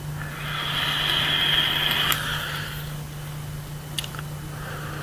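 Vape hit on a Troll V2 rebuildable dripping atomizer: the coil sizzling as air is drawn through it for about two and a half seconds, followed a couple of seconds later by a softer breathy exhale.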